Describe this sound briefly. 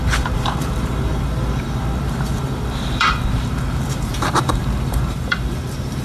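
Scattered light clicks and taps of a knife and fingers against plates as a jackfruit is cut and pulled apart.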